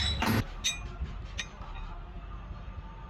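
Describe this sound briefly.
Metal lathe cutting the bore of a steel pillow block housing.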